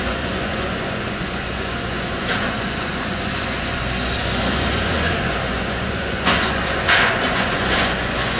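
Tractor engine running steadily as its front-end loader works in the wreckage of a demolished barn. Two sharp crashes of debris come about two-thirds of the way through, followed by a few lighter clatters.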